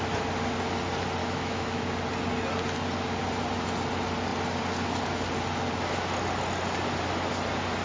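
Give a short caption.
Steady low drone of heavy engines and equipment running, over a constant outdoor noise bed.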